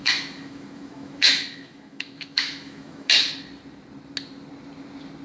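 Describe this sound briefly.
Full-metal ASG Schofield 6-inch CO2 revolver's action being worked by hand: a handful of sharp metallic clicks, each ringing briefly, with smaller ticks between.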